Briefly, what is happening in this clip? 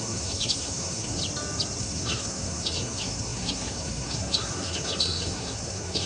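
Eurasian tree sparrows chirping: many short, sharp chirps, scattered throughout, over a steady high-pitched insect drone and low background hum.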